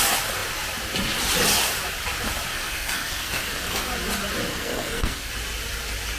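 Water splashing and draining off a wire-mesh strainer as it lifts blanched vegetables out of a wok of hot water, in two short bursts, with faint voices behind. A single sharp click about five seconds in.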